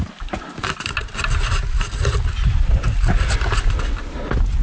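Footsteps crunching and scraping on gravel and rock, irregular, with a low steady rumble on the microphone and a sharp knock about four and a half seconds in.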